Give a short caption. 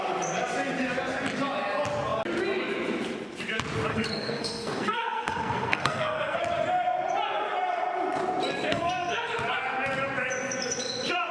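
Basketball game sound in a large gym hall: a ball bouncing on the court, short high sneaker squeaks and players' voices calling out.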